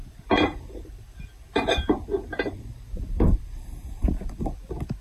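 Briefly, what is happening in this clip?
Irregular light clicks and knocks of handling: aluminium AR-15 receivers being shifted on a cloth-covered table.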